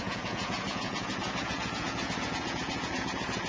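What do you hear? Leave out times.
Small single-cylinder petrol engine on a soybean dehulling machine, running steadily with a rapid, even pulse.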